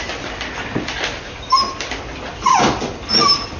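Bichon Frise dog whining in three short high whimpers, the middle one the loudest and sliding down in pitch.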